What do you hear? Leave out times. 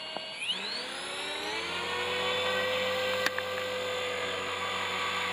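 Align T-rex 450 Pro electric RC helicopter spooling up.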